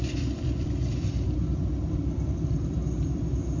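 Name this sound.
motorcycle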